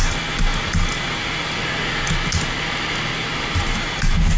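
Computer keyboard keystrokes as a licence key is typed in: a few quick clicks in the first second, a couple of faint ones midway, and a louder cluster of clicks near the end.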